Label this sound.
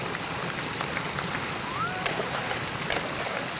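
skateboard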